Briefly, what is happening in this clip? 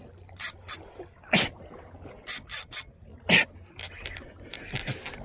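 A spinning reel and line under heavy load as a big fish is fought on a hard-bent rod: bursts of short scraping clicks.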